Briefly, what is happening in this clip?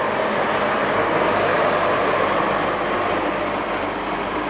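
Small road tourist train driving slowly past.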